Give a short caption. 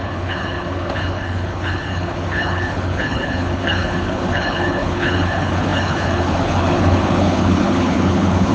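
Metro-North diesel locomotive approaching a station platform.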